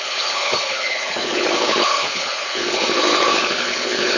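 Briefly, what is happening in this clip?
Electric hand mixer running with its beaters in thick pound cake batter in a stainless steel bowl; the motor's whine wavers in pitch and loudness.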